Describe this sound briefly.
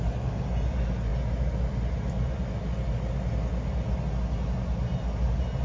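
Steady low rumble inside the cabin of a stopped car, with no distinct events.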